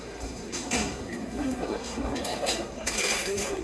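Restaurant kitchen clatter: dishes and cutlery clinking in scattered knocks, a cluster about a second in and another around three seconds in, with indistinct voices behind.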